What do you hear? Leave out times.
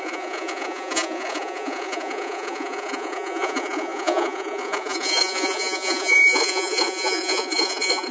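JCB tracked excavator's diesel engine running steadily.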